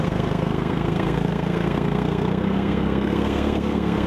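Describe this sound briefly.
Go-kart engine running, heard from on board the kart, its pitch rising and falling over and over as the kart speeds up and slows through the corners.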